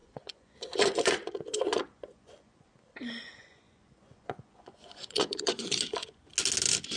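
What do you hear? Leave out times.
Rapid clicks, scrapes and light rattles of a die-cast toy car being handled and rolled across a wooden surface, coming in irregular bursts with a few short pauses.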